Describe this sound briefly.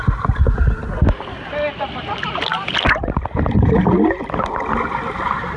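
Underwater sound picked up by a submerged phone in a swimming pool: gurgling bubbles and water sloshing and knocking against the phone, muffled.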